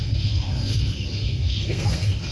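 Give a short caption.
Birds chirping.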